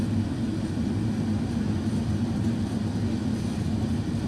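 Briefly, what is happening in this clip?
Steady drone of an Airbus A380 cabin in flight on descent, engine and airflow noise heard from a window seat, deep and unchanging.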